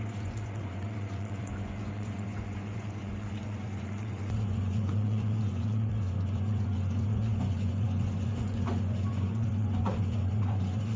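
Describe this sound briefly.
Electric coconut grating machine running with a steady low hum, grinding grated coconut.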